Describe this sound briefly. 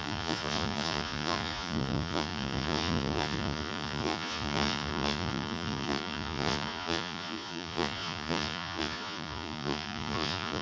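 Pakistan Railways passenger coach of the Jafar Express running slowly, heard from aboard at an open window: a steady rumble of wheels and carriage with scattered clicks and clacks as the wheels cross rail joints.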